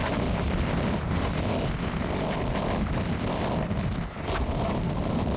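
Jet engines of a departing airliner at takeoff power: a loud, steady rumble, with the jet blast gusting across the microphone. The level dips briefly about four seconds in.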